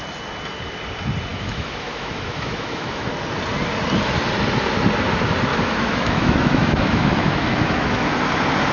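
Road traffic crossing a level crossing: a car drives past with engine and tyre noise, then a Ford Transit Custom van approaches over the crossing, the sound growing steadily louder towards the end.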